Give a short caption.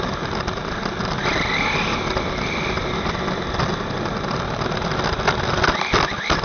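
Onboard sound of a 1/8-scale HobbyKing HKM-390 RC motorbike lapping a track. The motor's whine rises several times as the throttle opens, over a steady rush of wind and tyre noise.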